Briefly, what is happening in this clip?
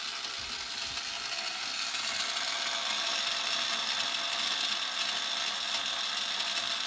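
Small electric motor and gear train of a battery-powered toy rotisserie spit, running on two C cells and turning steadily.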